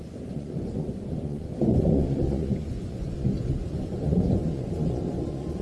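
Thunderstorm: a deep rolling rumble of thunder over rain, loudest about two seconds in with a second, smaller swell near four and a half seconds.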